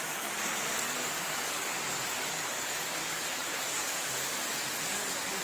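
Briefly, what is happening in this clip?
Heavy rain falling steadily: an even, constant hiss of downpour.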